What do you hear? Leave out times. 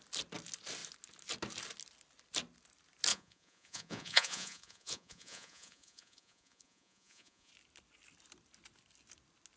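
Glossy slime with small beads mixed in being stretched, folded and pressed by hand: bursts of wet crackles, squishes and pops of trapped air.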